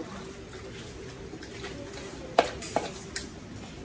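Sliced pork being stirred and turned in a large metal wok, with a few sharp knocks of a utensil against the pan, the loudest about two and a half seconds in.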